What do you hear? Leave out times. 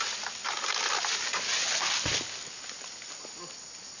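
An egrek (long-pole harvesting sickle) hacking and scraping at an oil palm's ripe fruit bunch and fronds: repeated sharp cuts and rustling.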